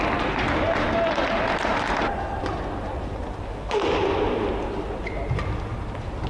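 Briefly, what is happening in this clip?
Badminton doubles rallies: sharp, irregularly spaced racket strikes on the shuttlecock and footwork thuds, with shoes squeaking on the court and voices now and then.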